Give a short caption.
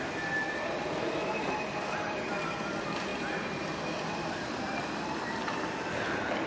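Steady outdoor city noise: a hum of traffic and distant voices, with faint high whines that rise and fall now and then.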